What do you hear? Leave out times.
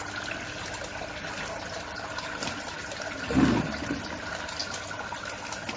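Water trickling and splashing as a flowerhorn fish is released back into its aquarium.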